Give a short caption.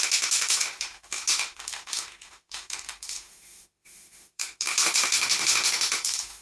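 Aerosol spray-paint cans sprayed onto paper in a series of hissing bursts.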